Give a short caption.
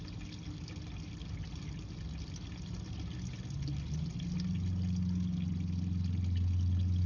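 Running water trickling and splashing steadily into a garden pond.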